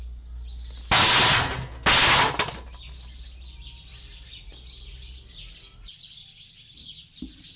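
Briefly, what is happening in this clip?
Birds chirping throughout.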